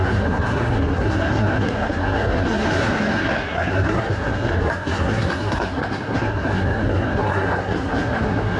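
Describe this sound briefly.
Passenger train coaches running at speed, heard from an open window: a steady rush of running noise with wheels clicking over the rail joints and a steady high ringing tone.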